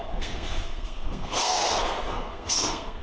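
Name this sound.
breathing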